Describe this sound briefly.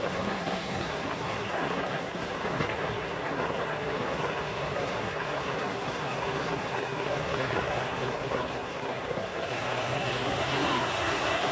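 Motorcycle engine running under way, heard from the handlebars with a steady rush of road and wind noise.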